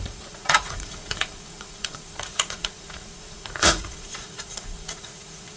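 Plastic clips of a laptop display's hinge cover clicking and creaking as the cover is pried off by hand, with one much louder snap about three and a half seconds in.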